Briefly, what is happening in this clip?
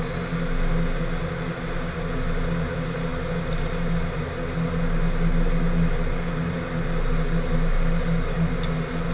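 ATR 72-600's Pratt & Whitney PW127 turboprop engine running at ground idle, heard inside the cockpit as a steady hum and rushing noise.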